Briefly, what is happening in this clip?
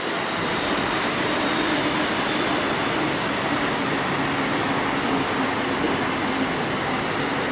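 A Keikyu N1000-series electric train approaching and running along the track, with wheel and rail noise and a steady motor hum.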